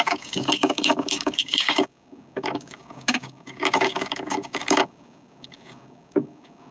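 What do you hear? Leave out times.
A wooden puzzle box being handled: small wooden parts clicking, knocking and rattling, in short clusters with scattered single knocks between.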